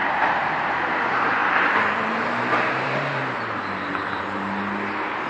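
Distant road traffic: a steady rushing noise that swells and fades, with a faint engine hum between about one and a half and five seconds in.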